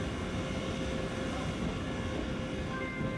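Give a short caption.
Soviet P36 steam locomotive standing in steam, giving a steady hiss over a faint high hum.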